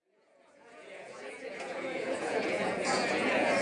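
Chatter of many voices from students in a lecture hall, fading in from silence about a second in and growing steadily louder.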